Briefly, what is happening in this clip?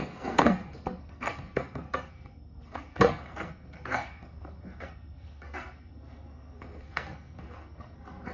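Skateboard on a concrete floor: wheels rolling.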